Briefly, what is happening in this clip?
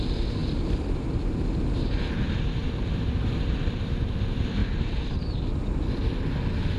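Speedboat engine running steadily under way, with wind buffeting the microphone.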